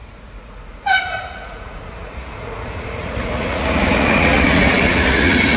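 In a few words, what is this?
train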